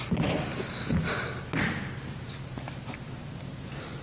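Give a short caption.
Scattered knocks, thuds and rustles, as of someone moving and handling things, over a faint steady low hum.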